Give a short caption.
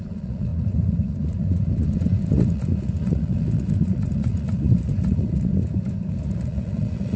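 A boat's engine running as a steady low rumble, with wind buffeting the microphone.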